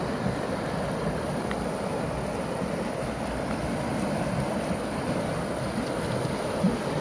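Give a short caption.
A rocky mountain creek rushing over boulders in small rapids, a steady wash of moving water.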